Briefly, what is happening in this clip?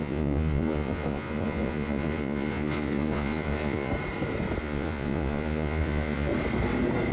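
Side-by-side UTV engine and drivetrain running steadily while driving on the trail, with a thin, steady high whine over the rough low rumble.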